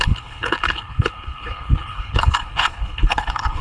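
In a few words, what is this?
glass chewing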